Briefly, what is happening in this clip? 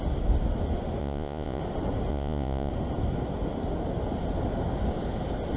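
Wind buffeting the microphone over the steady wash of ocean waves breaking against a rock ledge, swelling and easing with each set.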